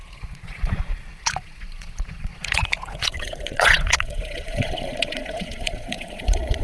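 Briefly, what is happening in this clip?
Muffled water sounds recorded underwater: sloshing and gurgling around the camera, with scattered sharp clicks and knocks.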